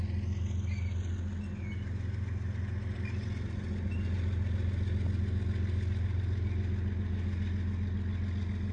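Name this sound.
freight train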